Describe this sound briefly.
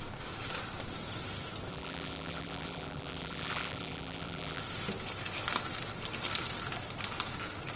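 Water boiling hard in a small stainless steel saucepan over a high gas flame: a steady bubbling and crackling over the burner's hiss.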